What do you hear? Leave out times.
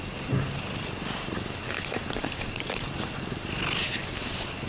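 Cat purring steadily while being brushed.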